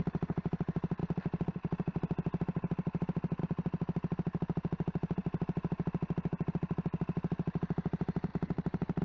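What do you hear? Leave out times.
CFMoto 300SS single-cylinder engine idling loud and steady through a Yoshimura GP-Force exhaust.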